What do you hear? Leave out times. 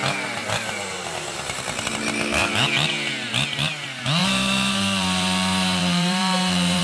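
Gas chainsaw cutting through fallen trees.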